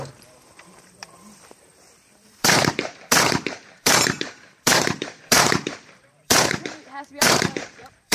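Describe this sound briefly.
A stage of gunfire in a practical shooting match.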